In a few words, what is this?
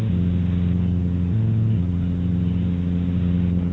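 drone music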